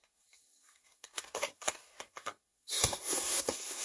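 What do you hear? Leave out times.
A few light knocks and rustles of a cardboard mailer box being handled.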